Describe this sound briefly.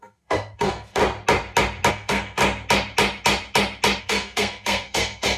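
Hammer driving a nail into a wooden birdhouse roof: a short run of about half a dozen blows, a brief pause.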